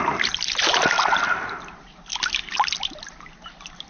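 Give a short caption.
Shallow stream water splashing as a hand handles a small, freshly caught trout at the surface.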